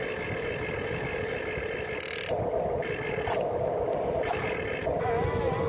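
Electric motors of a Huina RC excavator whining steadily as the arm and bucket move, with a short hiss about two seconds in and two sharp clicks about a second apart.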